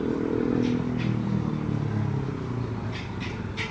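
Street traffic: a motor vehicle engine running close by, its pitch dropping over the first two seconds and then holding steady, with a few light clicks.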